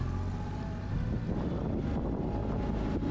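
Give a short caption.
Honda 30 hp four-stroke outboard motor running at trolling speed.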